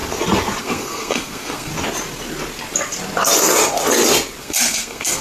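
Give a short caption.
Close-up eating sounds of a purple frozen slush: a metal spoon scraping and clinking against a tall glass, with wet slurping and squelching as the icy jelly is sucked off the spoon, in irregular bursts.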